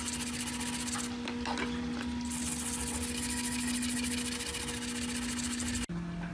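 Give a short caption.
Scattered light ticks and clicks of hands working on a TV circuit board.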